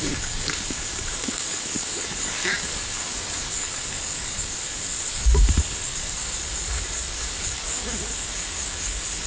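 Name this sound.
bow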